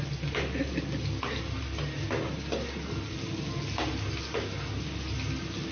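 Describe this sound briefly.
Garlic and sliced red onion sautéing in oil in a nonstick frying pan: a steady sizzle.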